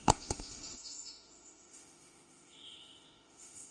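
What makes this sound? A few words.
birds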